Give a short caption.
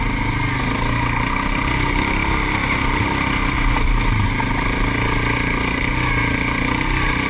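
ATV engine running steadily as the quad rides over sand, with a few brief knocks from bumps along the way.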